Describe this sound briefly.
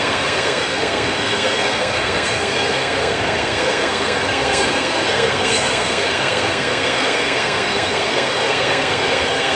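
Freight train of tank cars rolling past at steady speed: continuous steel-wheel rumble and rattle on the rails, with a thin steady wheel squeal and a few brief sharp clicks from the wheels and trucks.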